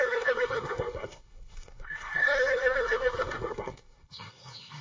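Horse whinnying twice: two long neighs, each starting with a sharp rise in pitch and then quavering rapidly. The first is already sounding and ends about a second in; the second follows about two seconds in and lasts about two seconds.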